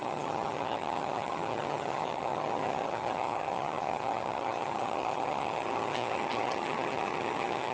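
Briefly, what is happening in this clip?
Local commuter train running, heard from inside the carriage.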